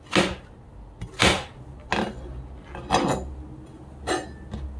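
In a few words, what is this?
knife chopping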